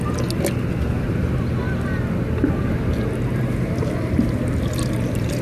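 Steady low rumble of wind and shallow seawater, with four faint clicks a second or two apart: small knocks and drips as a hand works at a plastic bucket of water holding sea worms.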